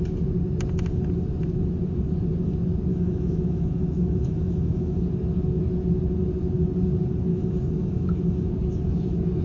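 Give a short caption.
Steady engine and air-system rumble of a jet airliner at idle on the ground, heard from inside the cabin, with a constant low hum that neither rises nor falls.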